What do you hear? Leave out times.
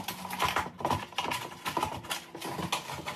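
A small hand tool scraping and picking softened old lens glue out of a plastic headlight housing.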